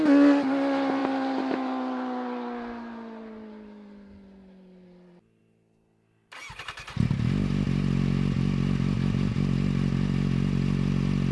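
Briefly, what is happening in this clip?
Kawasaki Z750 four-cylinder engine with an Arrow slip-on exhaust. The bike passes at speed.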